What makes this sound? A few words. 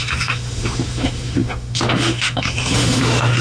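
paper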